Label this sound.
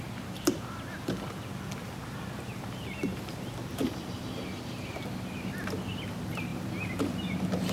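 engine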